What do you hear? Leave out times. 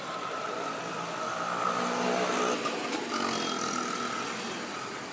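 Street traffic.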